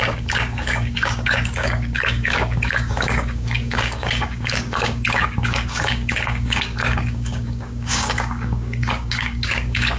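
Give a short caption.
Maltese dog eating brown rice soup from a plate.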